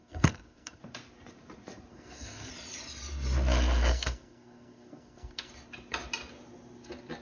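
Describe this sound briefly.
Handling noise from an aluminium TV antenna: light metal clicks and knocks as its rods and brackets are turned in the hands.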